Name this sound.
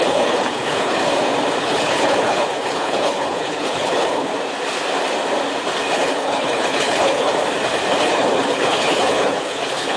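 freight train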